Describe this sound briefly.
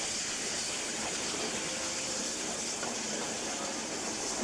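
The 'Garrafeta' steam-hauled heritage train running, heard from an open carriage window: a steady rushing noise of the moving train with the locomotive's hiss, without a break.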